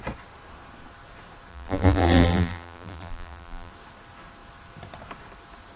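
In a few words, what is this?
computer mouse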